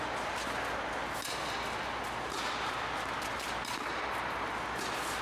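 Tennis balls struck by a racket and bouncing on an indoor court: a handful of short, sharp pops, several close together near the middle, over a steady hum and hiss.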